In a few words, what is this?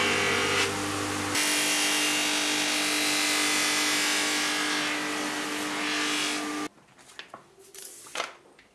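bench grinder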